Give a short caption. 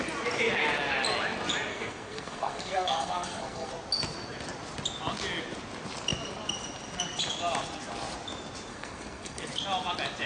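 Players calling out to each other during a seven-a-side football match, with the sharp thud of the ball being kicked a few times.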